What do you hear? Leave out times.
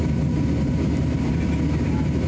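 Steady roar of engine and airflow noise inside the cabin of a Southwest Airlines Boeing 737 in flight, heavy in the low range.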